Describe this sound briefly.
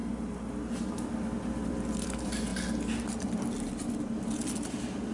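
Plate and kitchen utensils handled while lettuce leaves are laid onto a pita, giving scattered light clicks and clinks over a steady low hum.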